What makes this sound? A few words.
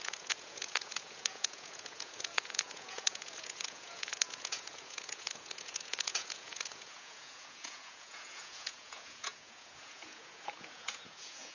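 campfire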